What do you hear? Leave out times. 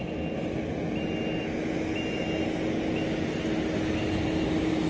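Heavy construction equipment engine running steadily.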